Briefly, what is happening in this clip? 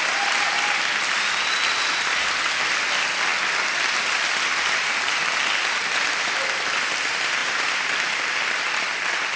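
Audience applauding, starting suddenly and holding steady.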